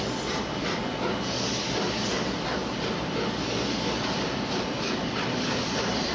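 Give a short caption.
Steam locomotive Tornado, an LNER A1 Pacific, hissing loudly as steam escapes.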